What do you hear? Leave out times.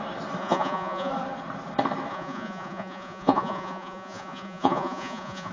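Tennis rally on a hard court.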